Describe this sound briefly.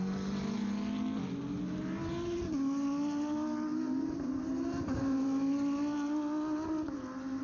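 Several GT3 race cars running on a circuit, their engine notes overlapping. They rise through the gears with sharp drops at each upshift and fall away on lift-off and downshifts.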